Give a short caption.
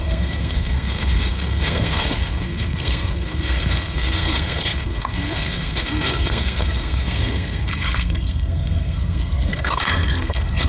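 Wet squelching and crinkling of a plastic-bag-gloved hand working seasoning into a whole raw chicken in a steel pot.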